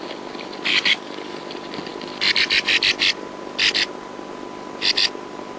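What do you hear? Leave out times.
Sand martins inside a nest tunnel making short, sharp scratchy sounds in quick clusters of two to five, repeated irregularly, over a faint steady hum.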